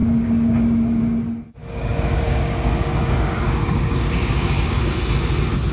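Diesel locomotive 9045 running. First a steady hum with a low rumble from the moving cab, which cuts off abruptly under two seconds in. Then the locomotive's engine rumbles close by as it stands, and a hiss joins from about four seconds in.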